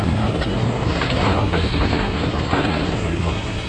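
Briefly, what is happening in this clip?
Wind rushing over the microphone of a skier moving fast downhill, with forest skis scraping over a frozen, icy snowmobile track. A loud, steady rush with small scrapes and rattles scattered through it.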